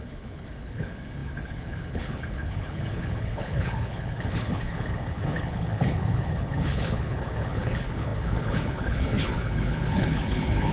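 1908 Twin City Rapid Transit wooden streetcar rolling out on its rails, its low rumble growing steadily louder as it approaches, with scattered sharp clicks from the wheels over rail joints and switches and a faint steady whine.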